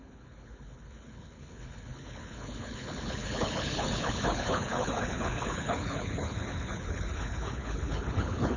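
Union Pacific 4014 "Big Boy" articulated steam locomotive passing close by: steam hissing and the running gear clanking, growing louder as it approaches, with a quick run of rhythmic knocks as the drivers and rods go past.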